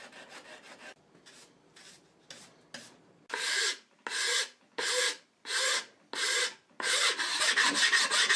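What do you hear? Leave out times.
Hand sanding of Bondo body filler with sandpaper on a shaped wooden block, rasping back-and-forth strokes.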